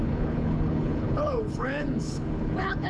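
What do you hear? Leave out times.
Loud, steady rushing background noise with a low hum under it, inside a glass-roofed indoor rainforest.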